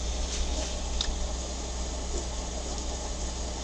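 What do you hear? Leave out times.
Steel Hunt school dip-pen nib scratching lightly across sketchbook paper in short strokes while lettering is written, with a few faint ticks, over a steady low hum.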